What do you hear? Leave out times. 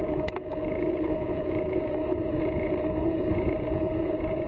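Steady wind rush and road noise on a bicycle-mounted action camera riding at speed on asphalt.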